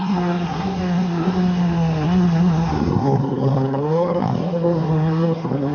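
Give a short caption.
Renault Clio rally car engine driven hard at speed, revving up and dropping repeatedly through gear changes, with tyre noise on wet tarmac, in three passes cut one after another.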